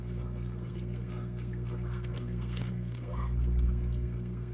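Colored pencil scratching on paper in short strokes, loudest in a quick cluster about two and a half seconds in, over a steady low electrical hum.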